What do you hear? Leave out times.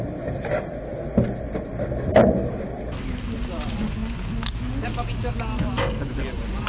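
Engine and body of a KM450 military light truck running, heard from its open cargo bed: a steady low rumble with several sharp knocks and rattles.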